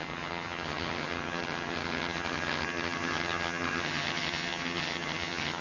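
Rain falling, a steady even hiss.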